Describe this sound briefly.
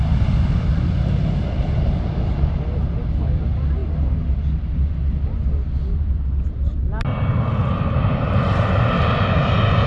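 Airliners flying low on approach to land, engines running, in two passes.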